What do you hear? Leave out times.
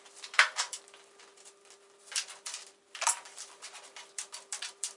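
Scattered light clicks and knocks of handling: stepper motors and their cables being moved about on a wooden tabletop, over a faint steady hum.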